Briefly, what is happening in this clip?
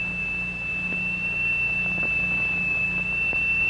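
Steady high-pitched tone of a crystal-excited triangular plate vibrating at one note to form a sonorous sand figure.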